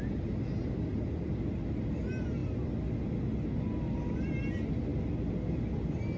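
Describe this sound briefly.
Steady roar of an airliner cabin in flight: jet engines and airflow on the approach descent, with a faint steady hum running through it.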